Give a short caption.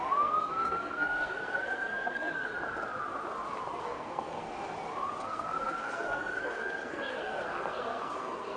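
A wailing siren.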